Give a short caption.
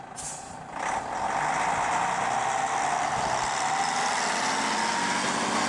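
The underfloor straight-six diesel engine of a 1983 Volvo B10M-60 city bus pulling away and accelerating past, its engine note rising.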